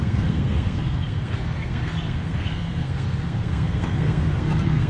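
Outdoor ambience: a steady low rumble with a few short, high bird chirps about one to three seconds in.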